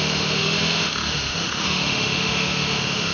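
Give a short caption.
Dirt bike engine running steadily, heard from on board the moving bike, with a high hiss over it.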